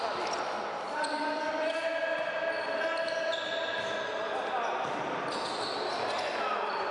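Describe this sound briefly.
Futsal players shouting and calling to each other in a sports hall, with the ball being kicked and bouncing on the hard court floor.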